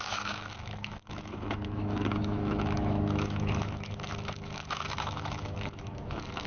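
Dry, uncooked instant pancit canton noodle block crunching as it is bitten and chewed: a dense run of crisp, irregular cracks and crackles.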